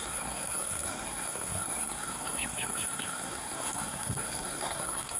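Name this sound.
bird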